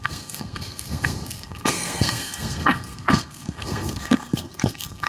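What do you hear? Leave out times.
Shiba Inu licking and biting at frozen dog ice cream in a cup held up to the microphone: close, irregular wet smacks, laps and crunches.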